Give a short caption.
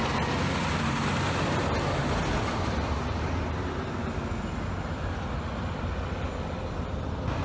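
Fire trucks' diesel engines running as the rigs pull away through city streets, with traffic noise throughout.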